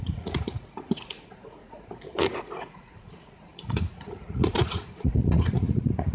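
Cardboard shipping box being cut and opened with a knife: scattered scrapes, taps and clicks of the blade and cardboard flaps. In the last couple of seconds there is a heavier, continuous rustle of the box being handled.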